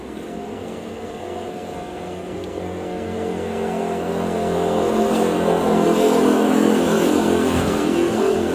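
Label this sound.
vehicle engine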